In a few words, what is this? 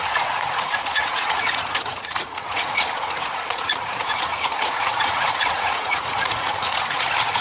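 model train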